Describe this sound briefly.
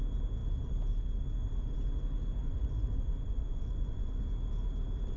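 Steady low rumble of a vehicle travelling on the road, with a thin constant high-pitched tone running through it.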